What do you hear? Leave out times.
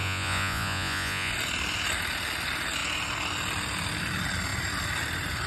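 Ryobi P2900 hedge trimmer running steadily as its blades cut through a bush.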